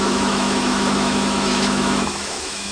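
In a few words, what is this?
hum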